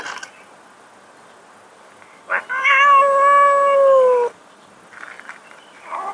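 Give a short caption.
Cat meowing: two long meows.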